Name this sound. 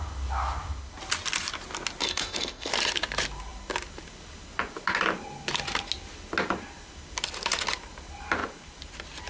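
plastic tray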